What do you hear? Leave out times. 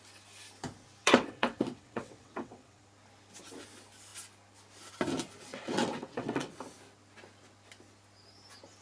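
Steel bar clamps and plywood corner squares being set and tightened against laminated chipboard panels on a metal saw table: irregular knocks, clicks and rubbing of metal and wood, in clusters with pauses between them.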